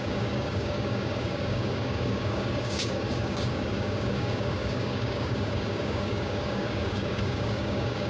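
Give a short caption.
Steady mechanical hum and rumble.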